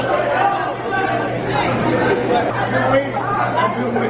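Crowd chatter in a packed school cafeteria: many students talking at once, overlapping voices with no single speaker standing out, over a steady low hum.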